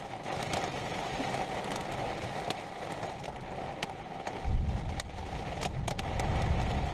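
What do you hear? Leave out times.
Thunderstorm.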